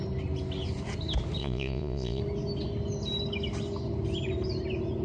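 Small birds chirping and tweeting in short, scattered high calls over a steady low hum, with a single knock about one and a half seconds in.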